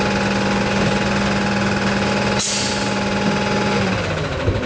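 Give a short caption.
Natural-gas engine of an Autocar ACX garbage truck with a Labrie Expert 2000 side-load body, held at a steady raised speed in two long spells, as when running the body's hydraulics. Between the spells, recycling clatters as a cart is tipped into the hopper. Short air hisses are heard.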